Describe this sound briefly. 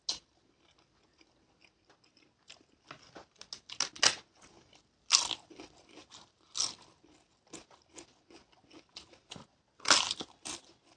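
Close-up chewing and biting with sharp crunches of crisp papad.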